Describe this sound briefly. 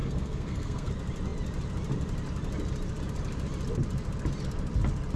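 Outboard motor running steadily at trolling speed on a small fishing boat, a low drone.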